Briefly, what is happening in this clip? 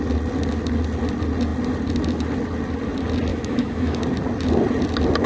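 Road bike rolling on asphalt, heard from a handlebar-mounted camera: steady tyre and wind noise.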